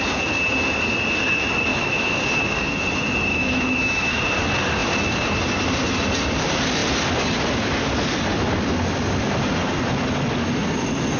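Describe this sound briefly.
Intermodal freight cars (double-stack container cars and trailers on flatcars) rolling past, steel wheels on rail making a steady, dense rumble.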